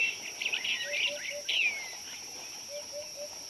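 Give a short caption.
Birds calling at a savanna watering hole.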